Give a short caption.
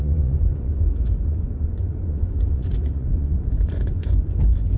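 Car driving at moderate speed, heard from inside the cabin: a steady low rumble of engine and tyres on the road, with scattered light clicks and rattles.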